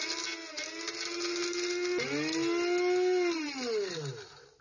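Electric blade coffee grinder running, grinding dried stinging nettle leaves into powder. Its motor whines with a hiss of the ground leaves over it. About two seconds in the pitch jumps up again, and near the end the whine falls in pitch as the motor winds down and stops.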